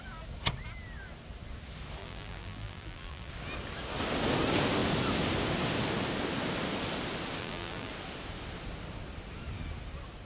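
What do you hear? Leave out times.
Surf breaking on a sandy beach.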